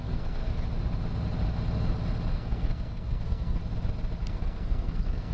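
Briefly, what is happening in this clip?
Harley-Davidson touring motorcycle's V-twin engine running steadily while riding.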